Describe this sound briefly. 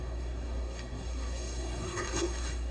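Handling noise at a fish cutting board while a flounder is skinned with a knife.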